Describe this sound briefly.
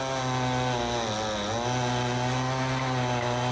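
Chainsaw cutting into the base of a cedar trunk being felled.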